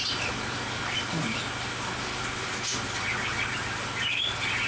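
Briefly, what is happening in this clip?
Algae scraper squeaking and scraping against aquarium glass in short, irregular strokes, with quieter pauses between them.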